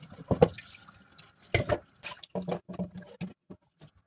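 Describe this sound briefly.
Dishes being washed by hand at a kitchen sink: tap water running and splashing as a pot and a frying pan are rinsed and scrubbed, with several sharp knocks of the pans against the sink.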